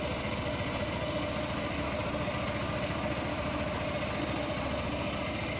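Small 6 hp four-stroke petrol engine of a homemade outboard with a three-wheeler motorcycle gearbox, running steadily and driving the boat, with a fast, even firing beat.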